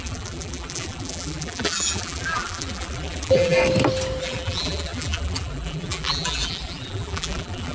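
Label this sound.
utensils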